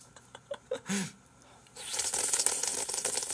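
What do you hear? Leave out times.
Close-up crunching and chewing of a bite of frozen ice-cream bar.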